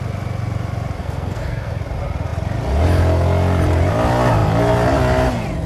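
Motorcycle engines running at low speed. About halfway in, a louder engine note rises and falls as a rider revs.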